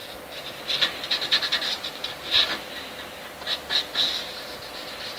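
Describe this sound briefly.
Gloved hand rubbing dark finish into a wooden bass guitar body.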